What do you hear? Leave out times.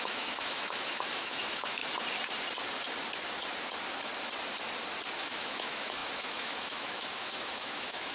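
A cleaver chopping green onions on a wooden chopping board.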